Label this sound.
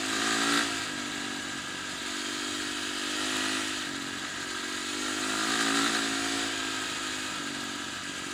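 motorcycle engine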